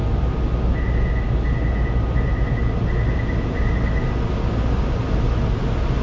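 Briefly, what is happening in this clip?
Taichung MRT Green Line metro train standing at the platform with its doors open, its equipment humming steadily.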